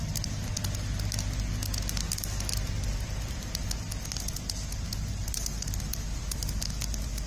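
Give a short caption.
Campfire of dry sticks and twigs burning in a steel fire ring, crackling with frequent, irregular sharp pops.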